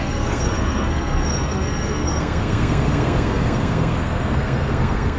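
Outdoor street ambience: a steady low rumble of road traffic, with a few faint high tones early on.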